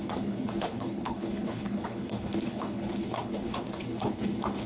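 Clear Elmer's glue slime, activated with borax, being kneaded and poked by hand, giving small irregular clicks and pops. A steady low hum runs underneath.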